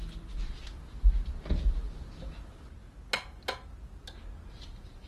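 A table lamp's pull-chain switch being pulled, two sharp clicks about a third of a second apart, with a fainter click just after. Before them come a couple of soft, low thuds.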